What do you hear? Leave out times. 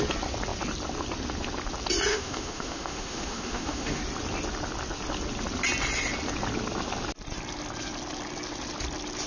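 Thin fish-curry gravy boiling steadily in a metal kadai, with a few sharp clinks and scrapes of metal utensils against the pan as fried pabda fish are slid in and stirred.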